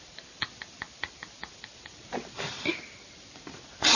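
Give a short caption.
Two pets squaring off.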